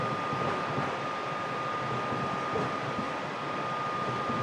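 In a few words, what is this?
electric train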